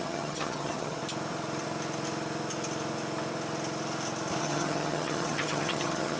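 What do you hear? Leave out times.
Riding lawn tractor engine running steadily, with a few light metal clinks.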